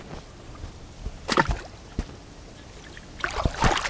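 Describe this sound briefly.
A long-handled hoe chopping into the earth of a rice paddy.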